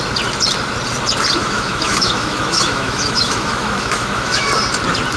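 Small birds chirping: many short, quick, high chirps scattered irregularly, over a steady background noise.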